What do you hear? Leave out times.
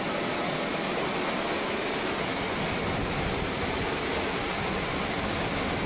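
Buckwheat disc-hulling machine and its vibrating sieve running.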